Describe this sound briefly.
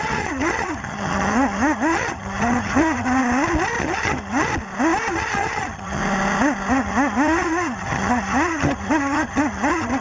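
Small two-stroke glow (nitro) engine of a 1/8-scale RC buggy, heard up close from a camera mounted on the car. It revs up in high, rising whines and drops back again and again as the buggy accelerates and brakes around the track.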